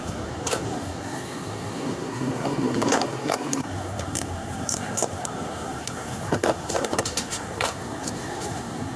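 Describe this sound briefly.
Sharp metallic clicks and clinks of hand tools, bolts and the pump's cover being handled while the cover is taken off a diesel high-pressure fuel pump.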